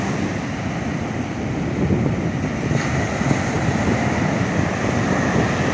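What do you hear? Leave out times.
Waves breaking on the shore and wind blowing on the microphone, a steady rushing noise.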